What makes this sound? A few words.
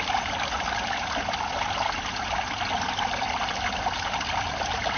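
water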